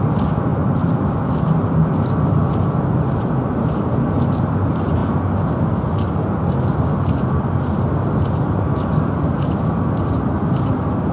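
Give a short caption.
Steady outdoor harbour-side rumble with no clear tone, and many faint irregular ticks scattered throughout.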